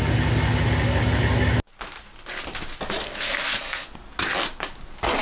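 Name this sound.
truck engine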